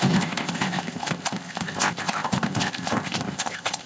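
Hooves of a horse pulling a cart clip-clopping on a paved road, a steady run of hoof strikes over a low, even rumble.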